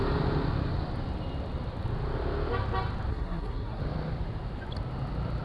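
Steady road and traffic noise from a Yamaha NMAX scooter ride, with a vehicle horn tooting briefly about two and a half seconds in.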